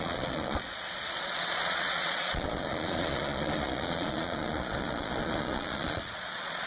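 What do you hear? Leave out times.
Two jet-powered drag racing cars running their jet engines at the starting line, lighting the afterburners in their pre-run fire-up; a loud, dense noise that surges and drops back several times.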